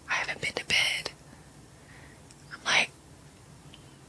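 A woman whispering a few breathy words, then one more short whispered word near the three-second mark, acting out a sleepy answer to a phone call.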